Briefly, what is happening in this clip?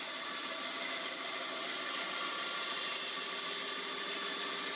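Inca bandsaw cutting through a wooden board, the blade's rasping cut carrying a steady high tone.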